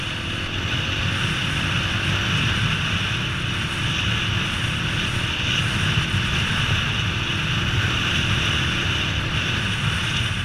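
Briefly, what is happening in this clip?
Dirt bike engine running while riding, its pitch rising and falling with the throttle, under heavy wind noise on the microphone.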